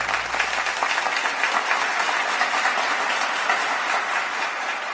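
Passengers applauding, a dense patter of many hands clapping that fades away toward the end.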